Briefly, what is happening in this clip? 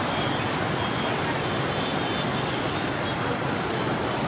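Dense motor scooter and car traffic through a busy intersection: a steady din of many small engines and tyres, with a few short horn beeps.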